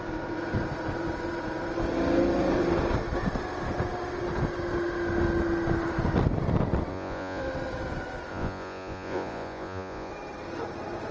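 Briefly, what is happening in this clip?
Cruiser motorcycle's engine running at road speed, its pitch rising and falling a few times with the throttle, over low wind rumble on the microphone.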